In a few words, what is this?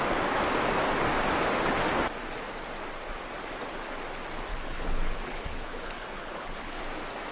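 river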